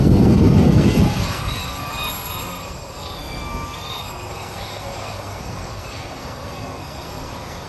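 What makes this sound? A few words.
RC airplane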